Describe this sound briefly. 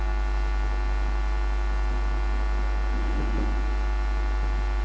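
Steady electrical mains hum with many evenly spaced buzzy overtones, unchanging throughout.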